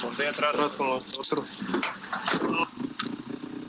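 Voices, with sharp clicks and jangles, over the first part. Then from about three seconds in, a Honda dirt bike engine idles steadily.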